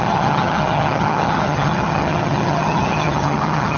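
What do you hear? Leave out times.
A steady low engine hum.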